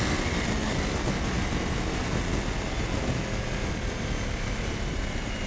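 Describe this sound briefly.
Suzuki V-Strom 1000's V-twin engine under way with heavy wind rush.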